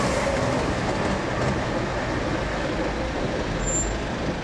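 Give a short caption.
Diesel passenger trains passing on the railway. A pair of CrossCountry Voyager diesel multiple units approach and grow steadily louder, with a deep engine rumble.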